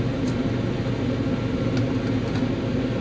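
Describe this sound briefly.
Steady electric hum of a fan or appliance motor running, even in level throughout, with a few faint clicks scattered through it.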